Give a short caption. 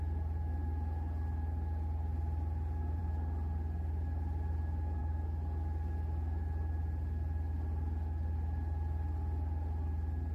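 An open tour boat's engine running steadily under way: a loud, constant low drone with a steady higher whine above it.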